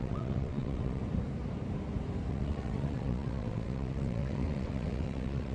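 Steady low rumble of city traffic mixed with wind buffeting the microphone.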